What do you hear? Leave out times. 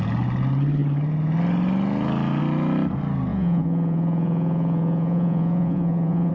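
TVR Chimaera 450's V8 engine and exhaust, heard from a mic outside at the number plate, on the move: the revs dip.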